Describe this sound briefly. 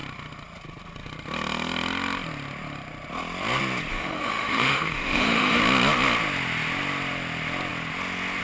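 Dirt bike engine ridden hard on a dirt track, heard from a helmet-mounted camera: the engine note rises and falls again and again as the throttle opens and closes.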